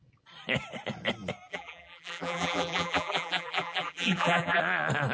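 A man slurping and gulping a sip of coffee from a mug, then a drawn-out, wavering vocal noise from about two and a half seconds in.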